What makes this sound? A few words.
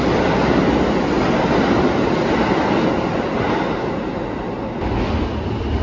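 subway train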